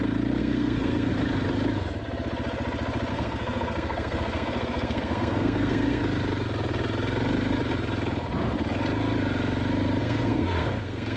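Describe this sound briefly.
KTM EXC 500 single-cylinder four-stroke dirt bike engine running under throttle while riding.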